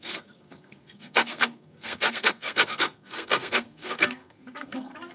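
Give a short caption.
Hand saw cutting through green bamboo: quick back-and-forth rasping strokes in several runs, with short pauses between them.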